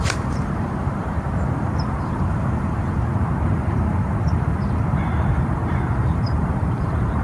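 A single sharp crack about a third of a second in: a golf club striking a ball on the downswing. It sits over a steady low outdoor rumble, with faint bird chirps now and then.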